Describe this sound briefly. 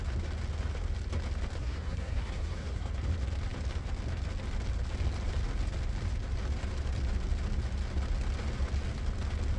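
Steady low rumble of a 2021 Ford Ranger XLT driving slowly in 4x4 through mud, heard from inside the cab, with an even hiss of rain and tyres on the wet road over it.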